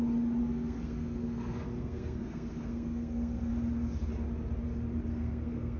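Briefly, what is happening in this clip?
1992 Schindler hydraulic elevator's pump motor humming with one steady low tone that swells and fades in loudness as the car travels up, over a low rumble.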